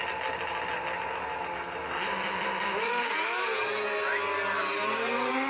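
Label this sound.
snowmobile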